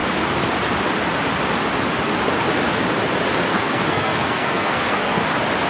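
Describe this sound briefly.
Floodwater rushing over the ground in a steady, unbroken noise of running water.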